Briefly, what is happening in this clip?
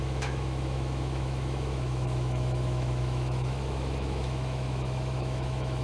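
Kubota mini excavator's diesel engine running steadily while its hydraulics push a truck frame into place, the engine note swelling briefly a few times under load.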